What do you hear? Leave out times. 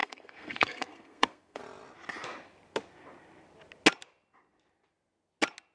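Paintball gunfire in a magfed game: about ten sharp cracks at uneven spacing.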